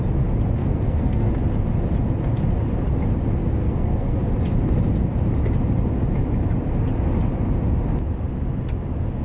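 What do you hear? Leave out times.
Truck engine and road noise heard from inside the cab while driving, a steady low rumble.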